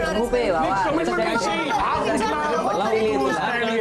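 Speech only: several people talking over one another in a heated argument.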